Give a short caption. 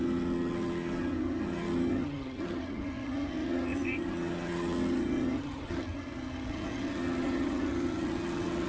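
Honda S2000's four-cylinder VTEC engine heard from the cabin under hard acceleration: the revs climb high, drop sharply at two quick upshifts and climb again.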